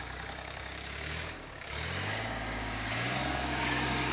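Mahindra Oja 2127 compact tractor's three-cylinder diesel engine running in the low range. The engine note dips briefly, then climbs about two seconds in and settles at a higher, steady speed, growing a little louder.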